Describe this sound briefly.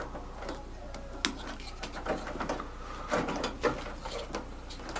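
Plastic wire-harness connectors and loose wires being handled on a washing machine's control board: irregular light clicks and rustling as plugs are worked into place.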